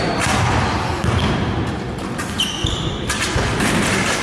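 Basketballs bouncing on a gym court, several separate thuds, with a few short high squeaks in between.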